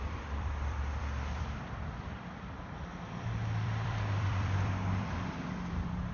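Wind buffeting the microphone: a low rumble under a steady rushing hiss, swelling a little about halfway through.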